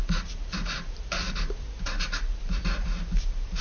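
Pen writing on paper: a quick run of short, irregular scratching strokes as handwritten characters are drawn.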